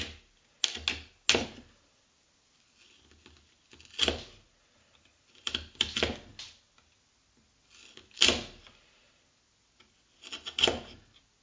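Chisel pushed by hand into pine, splitting off the waste of a cross halving joint: about nine sharp cracks and snaps, irregularly spaced, as chips break away.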